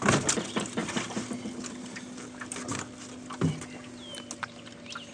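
Knocks and thumps of a heavy flathead catfish and hoop net being handled in a flat-bottomed boat. A cluster comes about half a second in and one more thump about three and a half seconds in, over a steady low hum.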